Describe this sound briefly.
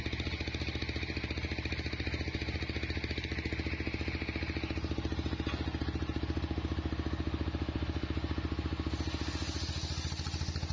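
Homemade table circular saw driven by a stationary engine, the engine running steadily throughout.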